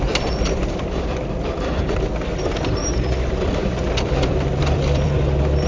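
A 4x4's engine running steadily as it drives a rough dirt trail, its low note growing stronger about four and a half seconds in. Scattered short clicks and knocks come from the vehicle over the uneven ground.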